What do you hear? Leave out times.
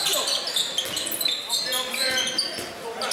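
Indoor handball play in a large echoing hall: the ball bouncing on the wooden court with scattered thuds, under ongoing shouts and calls from players and people around the court.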